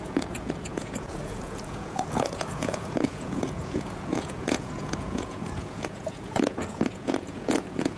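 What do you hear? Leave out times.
Close-miked mouth crunching and chewing of hard, brittle 'Punjab biscuits', heard as runs of sharp, irregular crunches with short pauses between them.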